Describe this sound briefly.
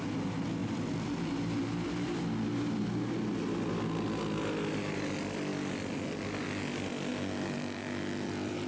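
Several clone-class racing karts' small single-cylinder four-stroke engines running together in a race, their pitch rising and falling over and over as they lap.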